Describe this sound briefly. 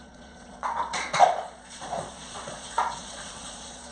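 Tomato sauce sizzling in an aluminium pot on the stove.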